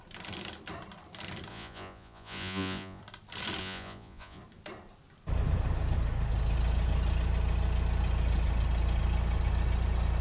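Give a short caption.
Light-duty manual chain hoist being hand-pulled to lift a pickup box.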